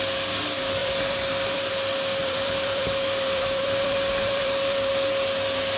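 Vacuum cleaner running steadily with a constant whine, its hose nozzle drawn over a car's fabric headliner to suck up the dust.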